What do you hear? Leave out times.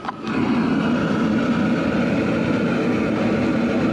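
A few sharp clicks.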